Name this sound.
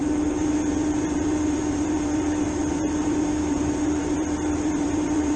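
metal scraping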